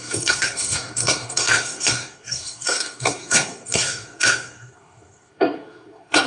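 Steel ladle stirring dry green gram (moong beans) as they roast in a nonstick frying pan: a quick run of short scraping, rattling strokes, about three a second, that stops about four and a half seconds in, then a few more strokes a second later.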